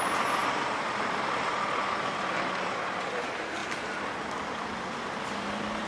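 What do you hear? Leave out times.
Heavy trucks running and driving past, with short horn toots and a brief air-brake hiss.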